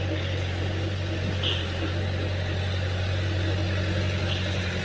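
Caterpillar mini excavator's diesel engine running close by, a steady low drone.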